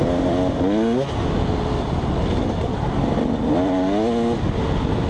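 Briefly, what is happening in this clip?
Dirt bike engine running hard while the bike is ridden along a trail. Its pitch climbs sharply several times as the throttle is opened and the revs rise.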